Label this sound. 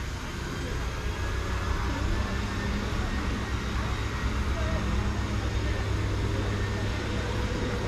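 utility cart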